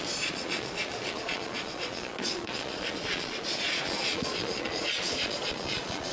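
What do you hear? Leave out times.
Chalk writing on a chalkboard: a faint run of short scratching strokes with a few sharper taps as letters are formed.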